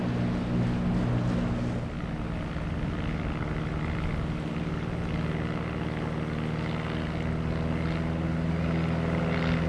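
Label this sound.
boat engine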